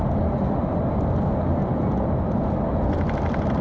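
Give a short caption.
Steady engine and road noise of a coach bus driving at speed, heard from inside the passenger cabin.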